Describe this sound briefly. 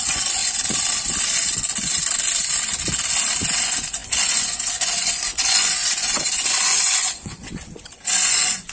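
Hand-operated chain hoist (chain block) hauling a boat hull up a bank. Its hand chain rattles steadily through the wheel, with clanks and clicks of chain and ratchet.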